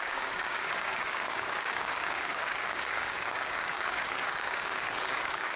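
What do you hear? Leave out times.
Large crowd applauding steadily, a dense, even wash of many hands clapping.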